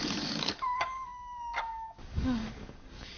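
A released toy balloon deflating. It opens with a sudden loud rush of escaping air for about a second, then a steady high whistle for just over a second that cuts off abruptly.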